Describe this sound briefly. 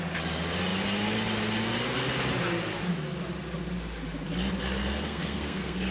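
UAZ-469 off-roader's engine working under load on a muddy slope, its revs rising and falling with the throttle.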